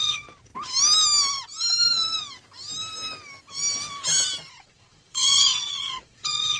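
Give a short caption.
Kittens mewing over and over.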